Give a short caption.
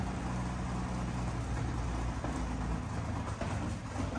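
Rolls-Royce Meteor V12 petrol engine of a Centurion armoured recovery vehicle running.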